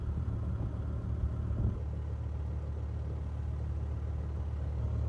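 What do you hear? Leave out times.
A sailboat's inboard Bukh marine diesel runs steadily while motoring.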